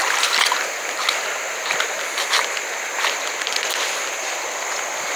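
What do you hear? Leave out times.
Footsteps crunching on dry fallen leaves and gravel along a creek bank, irregular.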